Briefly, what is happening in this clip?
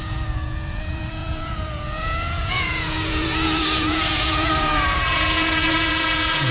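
Yuxiang F09-S RC helicopter flying.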